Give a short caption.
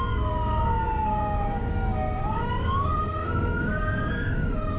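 Emergency siren of a fire-rescue vehicle wailing, heard from inside its cab.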